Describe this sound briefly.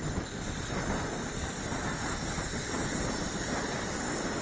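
Align T-Rex 450 Pro flybarless RC helicopter's electric motor and rotor whining steadily while hovering, with strong wind buffeting the microphone.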